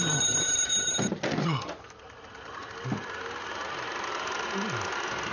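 Twin-bell alarm clock ringing for nearly two seconds, then stopping with a couple of sharp knocks.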